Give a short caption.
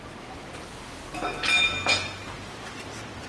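Metal clinks of a steel hub-nut socket and wrench on a Land Rover Defender's rear hub as the hub nut is being undone.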